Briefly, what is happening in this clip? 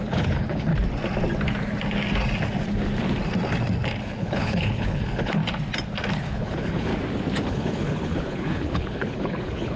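Wind buffeting the microphone and water rushing along the hull of an Impulse 26 sailboat under way.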